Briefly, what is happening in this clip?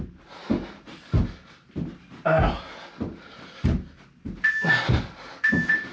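A man panting hard during a high-intensity exercise interval, with repeated thumps of landing feet.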